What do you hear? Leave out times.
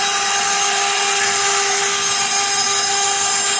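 A 6090 CNC router engraving a board.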